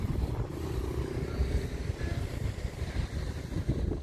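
Highway road traffic: vehicles and motorbikes going by in a dense, loud rumble that drops away near the end.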